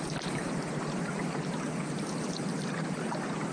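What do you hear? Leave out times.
Water lapping and trickling around a paddled canoe.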